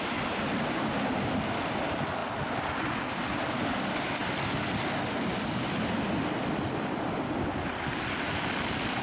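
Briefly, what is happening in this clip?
Rough sea surf breaking and washing over a pebble beach, a continuous rushing roar that swells and eases as each wave comes in, with wind on the microphone.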